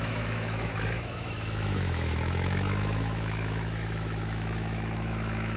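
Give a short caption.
Diesel tractor engines of a stuck John Deere 5050 E and a New Holland 3630 pulling it, working hard in deep mud.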